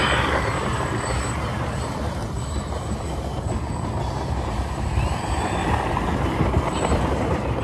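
Brushless electric motor (3536, 1000 kV) spinning an 11x6 propeller on an RC Extra 300 model plane, whining up sharply at the start as the throttle is opened for take-off, then running steadily with another rise and fall in pitch about five and a half seconds in. A steady low rumble lies under it.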